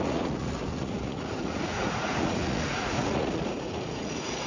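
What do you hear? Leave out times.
Airbus A330 airliner on final approach, landing gear down.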